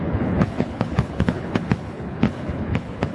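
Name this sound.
fireworks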